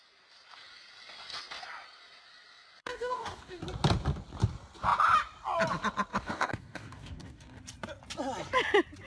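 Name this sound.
woman screaming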